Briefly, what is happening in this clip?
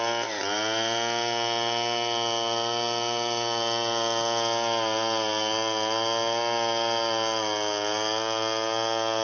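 Gasoline chainsaw running at high throttle while ripping lengthwise through an Antipolo log to cut a plank.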